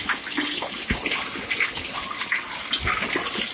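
Breaded chicken breast fillets frying in hot oil in a stainless-steel pot: a steady sizzle with many small crackles.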